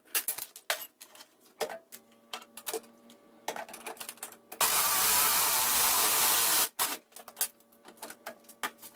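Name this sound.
cordless drill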